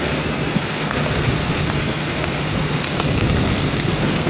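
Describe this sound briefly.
Freezing rain falling in a leafless woods, an even patter with many small scattered ticks of ice hitting branches and dry leaves.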